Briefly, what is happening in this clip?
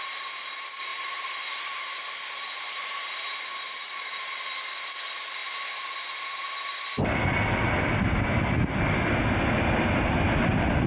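KC-10 Extender tankers' General Electric CF6 turbofan engines.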